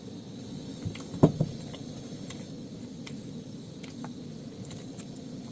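Camping gas stove burner running steadily under a pot of water, with a short knock about one and a half seconds in and a few faint ticks.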